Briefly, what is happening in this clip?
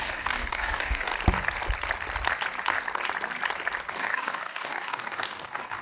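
Audience applauding: many hands clapping together in a steady stream.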